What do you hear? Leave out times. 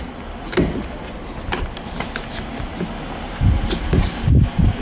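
Hands refitting the plastic tweeter trim onto the inside of a BMW E92 door.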